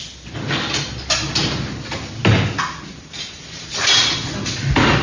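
Handling noise: rustling, with two sharp knocks, one about halfway through and a louder one near the end.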